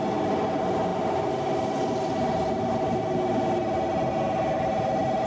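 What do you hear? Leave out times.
Railway warning bell or buzzer ringing steadily with a rapid pulse, over low train and station rumble.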